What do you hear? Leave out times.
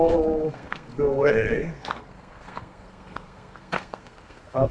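Footsteps on a loose gravel and rock path, with a man's voice breaking in several times with short, unclear vocal sounds.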